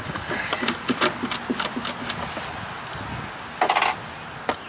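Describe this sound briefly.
Ratcheting socket driver clicking in quick runs as a 3/8 bolt under a lawn mower deck is turned out.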